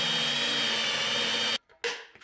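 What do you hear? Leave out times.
Power drill running steadily as its twist bit bores through aluminum flat bar.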